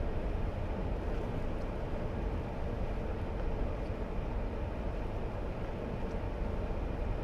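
Hummer H3 driving at a steady speed on an asphalt road: an even, unbroken rumble of engine, tyres and wind.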